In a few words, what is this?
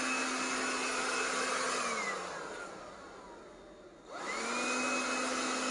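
leaf blower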